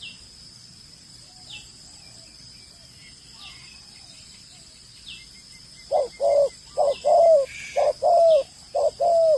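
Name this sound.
dove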